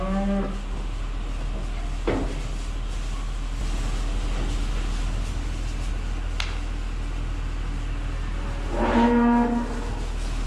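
Holstein cows mooing: a short moo at the start and a louder, longer moo about eight and a half seconds in, over a steady low rumble.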